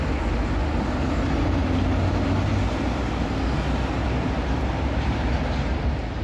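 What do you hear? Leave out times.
Intercity coaches' diesel engines and tyres, a steady low rumble as the coaches pull into the terminal.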